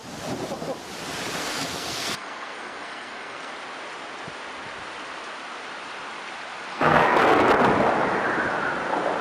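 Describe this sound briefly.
Thunderstorm: steady heavy rain hiss.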